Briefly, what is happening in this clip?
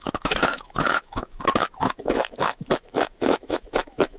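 Close-miked crunching and chewing of slate pencil pieces: sharp, brittle crunches and crackles.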